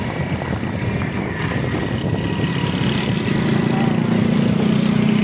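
Road traffic: motorcycle and bus engines running close by, with a low engine drone growing louder in the second half that cuts off suddenly near the end.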